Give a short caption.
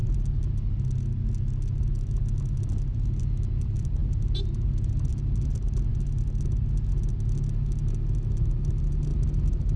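Steady low rumble of wind and road noise on a front-mounted GoPro riding a Honda ADV160 scooter, with the scooter's single-cylinder engine running underneath at an even pace.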